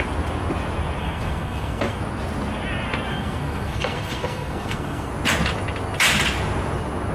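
A metal grille security gate being handled: a few clicks and clanks, the loudest and longest about six seconds in. A steady low rumble runs underneath.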